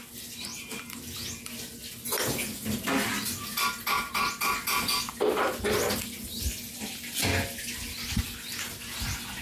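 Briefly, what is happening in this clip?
Silicone spatula stirring thick mayonnaise garlic dip in a ceramic bowl.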